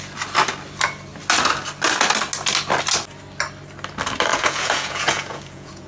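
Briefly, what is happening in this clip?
Clear plastic clamshell fruit boxes being opened and handled.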